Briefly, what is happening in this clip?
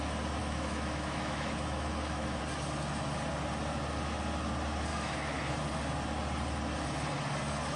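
Engine of a farmer-built straw-gathering machine, converted from an old combine harvester, running steadily as the machine travels.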